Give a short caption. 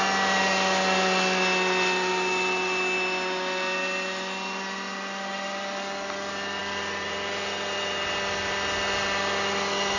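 Vario scale Dauphin RC helicopter in flight, its engine and rotors whining steadily. The upper tones drift up and down in pitch and the sound swells and fades a little as it passes and turns.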